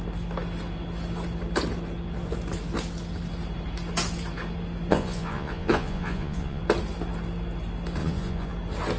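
Fingers picking and scratching at the taped flap of a cardboard box, giving scattered light taps and clicks every second or so, over a steady low hum.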